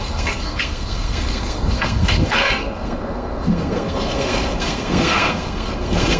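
Cardboard shipping box and its packing paper being handled as the contents are unpacked: several bursts of rustling and crinkling with light knocks, over a steady low rumble of wind on the microphone.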